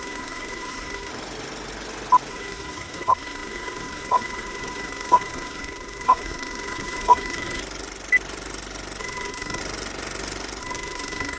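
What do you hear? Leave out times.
Old-style film projector rattle with film hiss, the sound of a film countdown leader.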